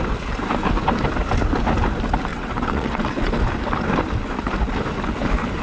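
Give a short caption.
Wind rushing over the microphone of a mountain bike descending a rocky dirt trail, with a steady low rumble of tyres on loose gravel and scattered clicks and rattles from the bike.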